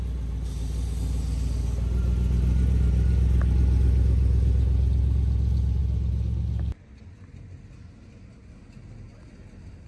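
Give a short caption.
Car engines running with a deep, loud rumble, heard across several abrupt cuts.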